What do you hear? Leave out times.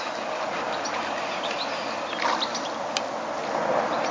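Lakeside ambience: a steady rush of running water, with many short bird chirps scattered through it and a couple of light clicks.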